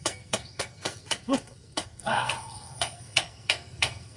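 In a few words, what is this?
clicking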